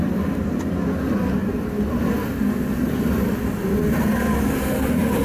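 Several Honda CB1300P police motorcycles with inline-four engines running together as they ride in formation. The sound grows louder about three and a half seconds in as the bikes come close.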